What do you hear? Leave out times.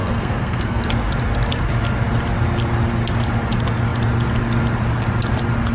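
A cat lapping and chewing wet raw food thinned with water: quick, irregular wet clicks, over a steady low hum.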